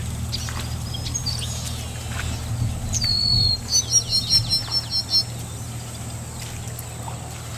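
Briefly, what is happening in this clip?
Wild birds calling.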